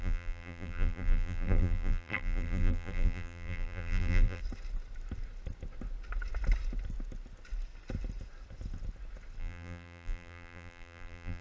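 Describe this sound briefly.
Mountain bike rattling and clattering down a rough dirt trail, picked up through a handlebar-mounted camera: irregular knocks and jolts over a steady low rumble.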